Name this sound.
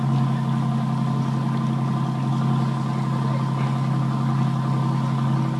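boat engine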